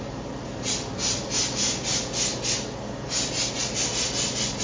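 Butter-flavoured cooking spray spritzed over raw tilapia fillets in quick short hisses, about three or four a second. There are two runs of spritzes with a brief pause between them, starting about a second in.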